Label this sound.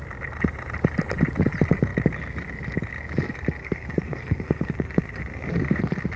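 turntable motor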